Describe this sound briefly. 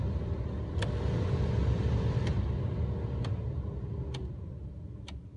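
Chevrolet Avalanche's heater and air-conditioning blower fan blowing air from the dash vents as the fan-speed knob is clicked through its positions.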